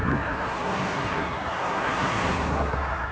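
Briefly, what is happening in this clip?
Wind buffeting the microphone.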